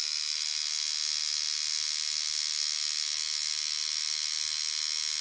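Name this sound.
tattoo machine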